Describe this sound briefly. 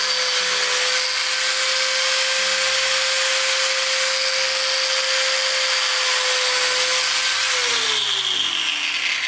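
Angle grinder with a hook-and-loop backing pad and 180-grit sanding disc starting up, running steadily as it sands a rubber-and-plastic recoil pad flush with a wooden rifle stock.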